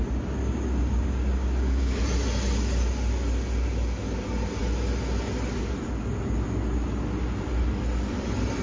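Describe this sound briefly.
Steady low engine and road rumble heard inside a vehicle cruising on a highway. A few brief rushes of hissing noise rise and fall over it.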